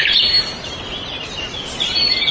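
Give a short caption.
Birds chirping and singing over a steady hiss, in two spells of quick rising chirps, the first livelier and louder.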